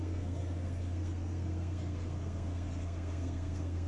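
Massey Ferguson 8210 tractor's diesel engine running steadily under load at about 1700 rpm while pulling a disc harrow; a constant low drone.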